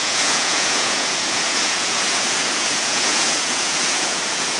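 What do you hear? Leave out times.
Ocean surf breaking against big rocks at the foot of a sea cliff.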